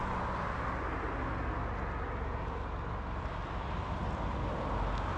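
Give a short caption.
Car engine and road noise, steady throughout.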